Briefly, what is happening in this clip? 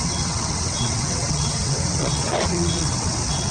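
Insects shrilling steadily in the grass.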